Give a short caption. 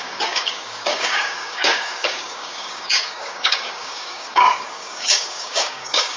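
Irregular clicks and knocks of footsteps on a concrete patio and food dishes being handled and set down.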